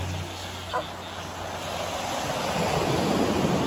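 Surf washing onto a sandy beach, with wind noise on the microphone. A brief high sound stands out about half a second in.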